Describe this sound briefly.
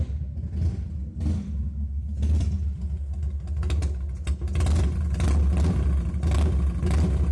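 Harley-Davidson Evolution V-twin running loud through Vance & Hines Big Shots Long pipes as the Heritage Softail pulls away.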